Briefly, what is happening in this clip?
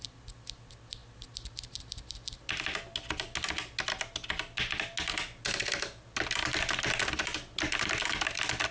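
Gaming-style typing on a Logitech G Pro X mechanical keyboard, keys W, A, S, D, Shift and spacebar.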